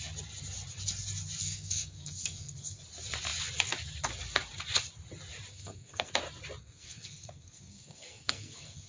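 Hands handling paper and an envelope on a table, with a jacket sleeve rustling: scattered small taps and rustles over a low steady hum.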